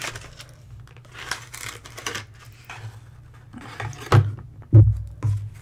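Paper pie sleeve crinkling as a fried pie is slid out of it, followed by a few heavy thumps on the table between about three and a half and five seconds in, the middle one the loudest.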